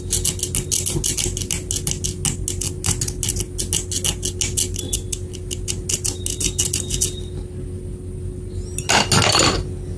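Rapid scratchy clicking of a fine metal pick scraping and picking at the heating-element terminal on a soldering iron's control circuit board, for about eight seconds. A brief, louder scrape comes about nine seconds in.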